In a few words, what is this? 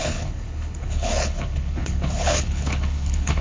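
vegetable peeler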